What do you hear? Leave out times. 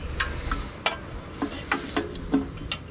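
Scattered clicks and light knocks of a small-engine carburetor and its linkage, metal and plastic parts, being twisted and pulled loose by hand from a Briggs & Stratton engine.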